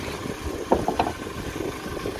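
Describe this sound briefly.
A small engine running steadily at low speed.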